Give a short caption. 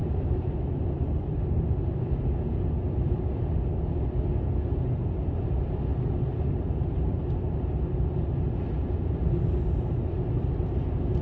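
Steady road and tyre noise inside a car's cabin at highway speed of about 75, with a low rumble.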